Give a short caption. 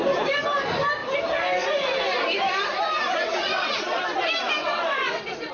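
Many voices talking over one another in a large hall: a group chattering and calling out at once.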